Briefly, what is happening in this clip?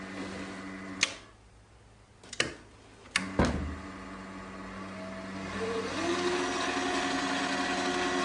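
Proxxon mini metal lathe's spindle motor running unloaded with a steady whine in several tones. It is switched off and on several times, with clicks of the switch.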